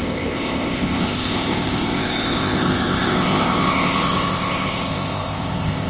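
Steady engine drone that grows a little louder towards the middle and then eases off slightly.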